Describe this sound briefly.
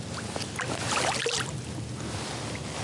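Water splashing and dripping at the side of a kayak as a smallmouth bass is released by hand.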